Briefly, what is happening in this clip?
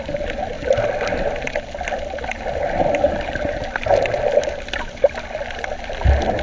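Water sloshing and gurgling around a snorkeller's camera, with irregular bubbly bursts and the odd low thump.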